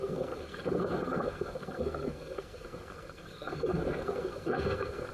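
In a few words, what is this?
paddling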